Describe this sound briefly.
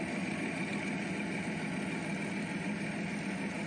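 Steady diesel-engine drone and rolling rumble of a model train as Burlington Northern diesel locomotives haul a string of coal hoppers past.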